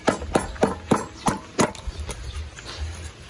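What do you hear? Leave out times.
A meat cleaver striking on a wooden plank.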